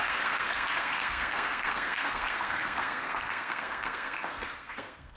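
Audience applause, which dies away near the end with a few last claps.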